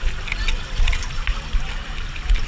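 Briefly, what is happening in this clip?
Voices calling and laughing, starting with a laugh, mixed with water sounds and a few sharp knocks over a steady low rumble.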